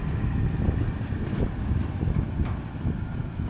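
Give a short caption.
Claas Jaguar 850 forage harvester and tractor working in heavy silage, a steady low machinery rumble with wind buffeting the microphone.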